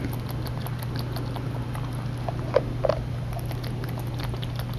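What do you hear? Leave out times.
A young jackrabbit suckling milk from a bottle's feeding tube: quick irregular wet clicks and smacks of its mouth on the tip, over a steady low hum.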